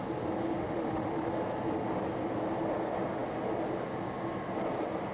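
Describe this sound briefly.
JR Kyushu 813 series electric train running at speed, heard from just behind the driver's cab: a steady rumble of wheels on rail and motor noise with a held tone.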